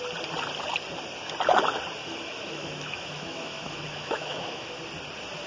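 Shallow, pebbly stream running steadily, with the slosh and splash of bare feet wading through it; the loudest splash comes about one and a half seconds in, a smaller one a little past the middle.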